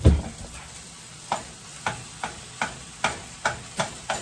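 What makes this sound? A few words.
spatula in pan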